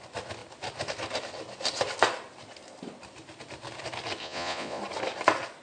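Large kitchen knife sawing down through the tough rind of a ripe pineapple, a quick crunching rasp in two strokes, each ending in a knock as the blade reaches the board.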